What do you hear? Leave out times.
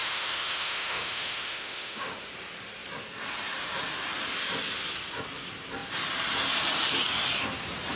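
Isle of Man Steam Railway tank locomotive letting off steam, a loud hiss coming in repeated bursts.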